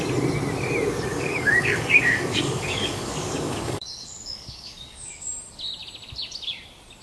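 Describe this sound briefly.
Many small songbirds chirping and twittering together over a steady outdoor background hiss.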